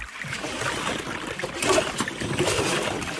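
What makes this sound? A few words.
plastic balls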